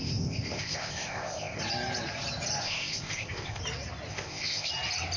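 Caged lovebirds chirping, many short high calls scattered and overlapping.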